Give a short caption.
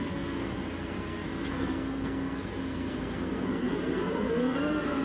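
Caterpillar M322F wheeled excavator's diesel engine running steadily under working load.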